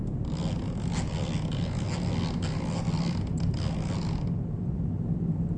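Scratchy rubbing and handling noise lasting about four seconds, with a few faint ticks, made while the ultrasonic flaw detector's gate is being adjusted. A steady low hum runs underneath.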